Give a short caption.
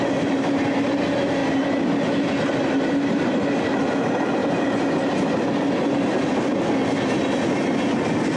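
Freight train flatcars rolling past on steel wheels: a loud clatter of wheels over the rail joints with a steady ringing hum.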